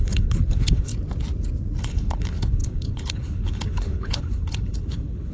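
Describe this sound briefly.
Scissors snipping through a fish's skin and flesh while it is cleaned.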